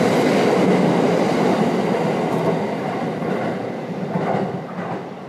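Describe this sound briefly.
JR West Shirasagi limited express electric multiple unit running past.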